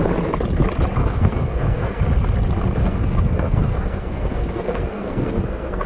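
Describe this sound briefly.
Mountain bike riding down a dry dirt trail: steady rumble of the tyres over the loose dirt.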